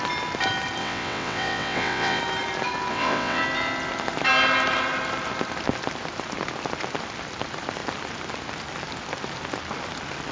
Cathédrale Saints Pierre, Paul et Quirin, Malmedy, Belgique - Bells under the rain - cloches sous la pluie
Recorded under an umbrella from above up on the hill.
Light rain.
Tech Note : Sony PCM-D100 internal microphones, wide position.
Wallonie, België / Belgique / Belgien, 4 January, ~12:00